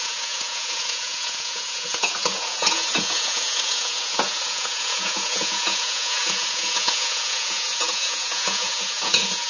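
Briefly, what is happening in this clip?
Beef bone chunks sizzling as they sear in a stainless steel pot, with a metal spoon scraping and clinking against the pot as they are turned, many short clicks over a steady hiss.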